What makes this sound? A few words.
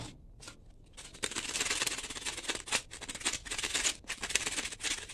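coconut shell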